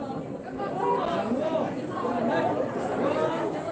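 Indistinct chatter of several people talking at once, no single voice standing out.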